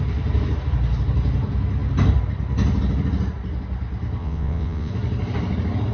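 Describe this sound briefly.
A motor running with a steady low rumble.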